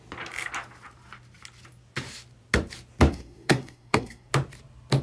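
A hand patting and wiping across the sticky surface of a Cricut StrongGrip cutting mat to lift off leftover vinyl bits. There are softer rubbing sounds at first; about halfway in, short sticky slaps begin, about two a second.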